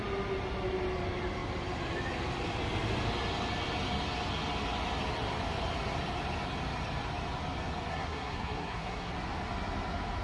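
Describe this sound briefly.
City bus engines: a bus driving through the interchange with a steady hum and drifting whine.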